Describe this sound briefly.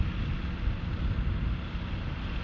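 Large farm tractor diesel engines running steadily, with wind rumbling on the microphone.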